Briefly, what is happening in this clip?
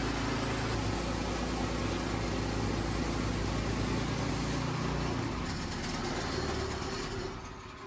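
Woodland Mills HM122 portable bandsaw mill running, its engine and band blade sawing through a black spruce log.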